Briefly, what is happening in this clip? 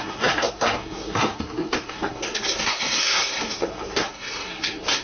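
A rapid, irregular run of knocks and bangs as a boy pounds on and handles things at a kitchen counter, over a steady hum from a running microwave.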